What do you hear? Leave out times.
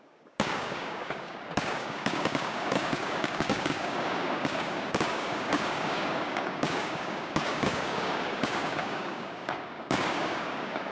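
Aerial fireworks display. A few separate bangs.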